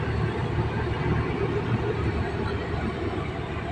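Steady road and engine rumble of a car on the move, heard from inside its cabin.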